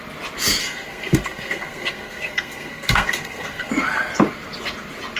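Metal screw lid of a glass pickle jar being twisted open: small clicks and knocks, then a sharp click a little past halfway and another about a second later.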